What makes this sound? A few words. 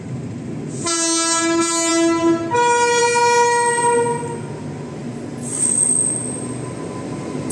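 train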